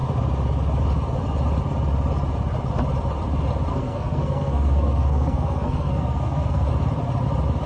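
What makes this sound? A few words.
engine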